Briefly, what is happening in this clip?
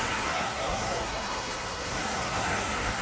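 A vehicle passing on a wet road with tyre hiss.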